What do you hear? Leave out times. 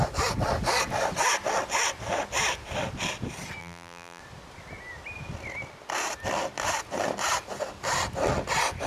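Brass-backed backsaw cutting down into a wooden board with quick, regular push-and-pull strokes, in two runs with a short pause between them.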